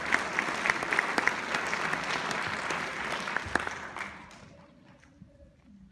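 Audience applauding, the clapping dying away about four to five seconds in.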